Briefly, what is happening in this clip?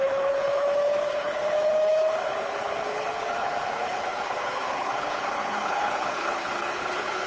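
Bridgeport Series I variable-speed milling head running.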